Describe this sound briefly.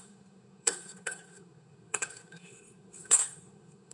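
Stainless steel cookware clanking and knocking: scattered sharp metal strikes.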